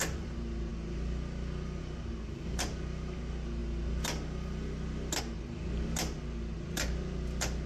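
Circuit toggle switches on a Reliance manual transfer switch being snapped one by one from line to generator: seven sharp clicks spread over about eight seconds, as the house circuits are moved onto generator power. A steady low hum runs underneath.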